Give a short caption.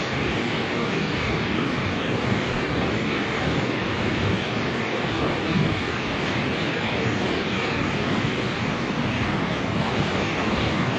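Floodwater rushing through the opened spillway gates of the Khandong dam, a loud, steady rush of churning water.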